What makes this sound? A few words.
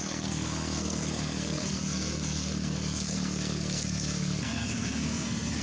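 engine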